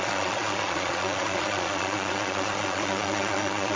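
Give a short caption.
Metal lathe running steadily while a cutting tool turns down the outside of a brass round-stock workpiece. There is a constant motor hum.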